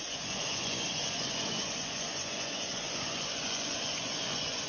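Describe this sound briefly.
Steady hiss of a water jet from a spray gun blasting the finned evaporator coil of a wall-type air-conditioner indoor unit as it is washed.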